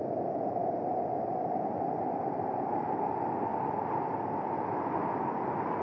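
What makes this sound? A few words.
noise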